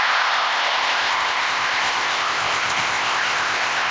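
Studio audience applauding, a steady dense clapping.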